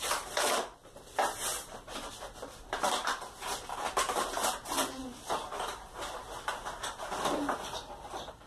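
Plastic blister and cardboard backing of a die-cast toy car package being handled and pulled open: a run of irregular crinkles, crackles and small knocks.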